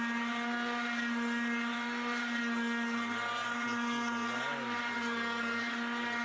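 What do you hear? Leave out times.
Electric orbital finishing sander with 220-grit paper running steadily on mahogany, giving a high, even buzzing hum.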